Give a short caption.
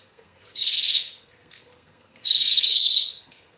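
Female prinia (prenjak) giving its trilled 'ngetir' call.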